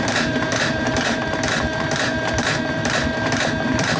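Turn counter on a 3D-printed coil winder clicking once per turn as the coil former spins, about two clicks a second, with a faint steady hum underneath.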